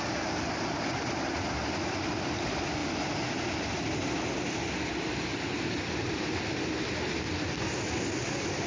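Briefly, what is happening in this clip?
Floodwater rushing and churning in a fast, turbulent current: a steady, unbroken rush of water.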